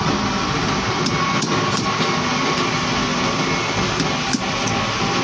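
Hammer tapping a punch set against a power steering pump body, six sharp metal taps in two groups of three, over a steady background noise.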